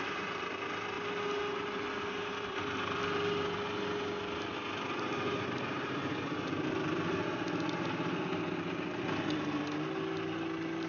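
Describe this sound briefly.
Electric motor of the slide-on camper's remote-controlled opening mechanism running with a steady hum.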